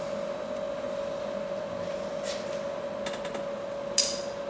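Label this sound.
room tone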